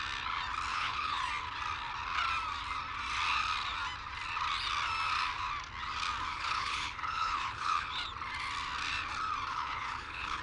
Sho, Izumi, Kagoshima Prefecture, Japan - Crane soundscape ...
Arasaki Crane Centre ... Izumi ... calls and flight calls from white naped cranes and hooded cranes ... cold windy sunny ... background noise ... Telinga ProDAT 5 to Sony Minidisk ... wheezing whistles from young birds ...